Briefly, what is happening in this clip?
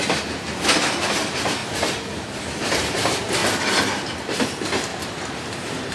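Freight train cars rolling past at low speed, their steel wheels clacking and knocking irregularly over the rail joints under a steady rumble.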